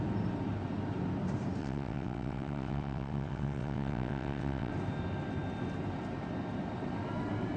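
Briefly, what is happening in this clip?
Scania turntable ladder truck's diesel engine running at raised revs to work the ladder hydraulics as the ladder is raised and extended. A steady whine rides over the engine and shifts in pitch several times as the ladder moves.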